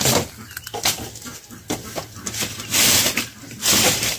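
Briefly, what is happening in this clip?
Sugarcane being cut and stripped by hand: irregular sharp cracks and knocks.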